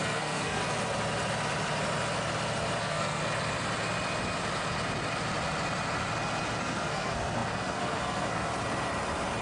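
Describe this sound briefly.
Tractor's diesel engine running steadily under load, pulling a manure injection toolbar through the field.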